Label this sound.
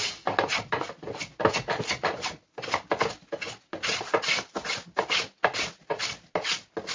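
hand plane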